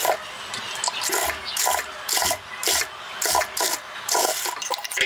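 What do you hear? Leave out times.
Chiffon and lace fabric rustling and rubbing in short, irregular swishes as it is handled and pushed across a sewing machine bed.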